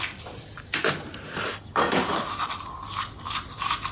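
Teeth being brushed with a manual toothbrush, scrubbing in uneven strokes.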